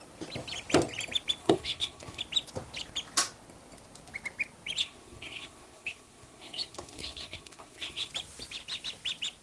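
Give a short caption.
Ducklings peeping.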